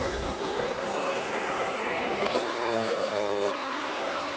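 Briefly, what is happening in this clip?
Electric rotor-type garden shredder chewing a thick branch. The motor's pitch repeatedly dips and recovers as the rotor bites into the wood, with occasional sharp cracks.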